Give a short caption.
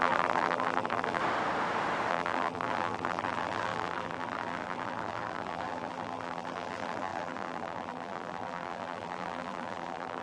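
Steady urban street traffic noise.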